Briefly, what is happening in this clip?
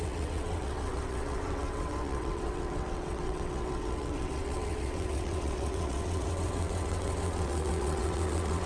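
Volvo A40E articulated dump truck's diesel engine idling steadily, a deep even hum with a steady mid-pitched whine on top.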